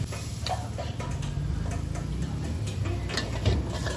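A metal spatula scraping and clinking against a steel wok as stir-fried kale is scooped out and plated. There are a few sharp knocks, two of them close together near the end, over a steady low hum.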